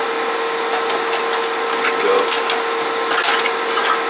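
Steady electrical hum and hiss from running bench radio and test equipment, with a few faint clicks and one sharper click about three and a half seconds in.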